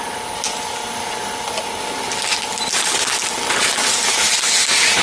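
Footsteps crunching through dry leaf litter and twigs, starting about two seconds in and growing louder, after a single faint click.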